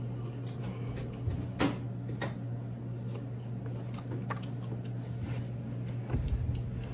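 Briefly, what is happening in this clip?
Eating king crab: scattered small clicks and cracks of crab shell being picked apart and chewed, over a steady low room hum.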